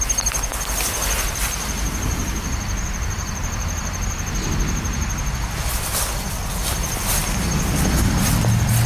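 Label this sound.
reel mower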